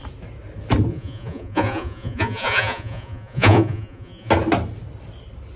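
Kitchen clatter while cooking rotis: a series of sharp knocks and a short scrape of a spatula and utensils against an iron tawa and a gas stove, about six in all, the loudest near three and a half seconds in.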